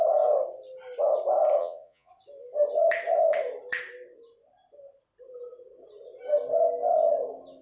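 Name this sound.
dove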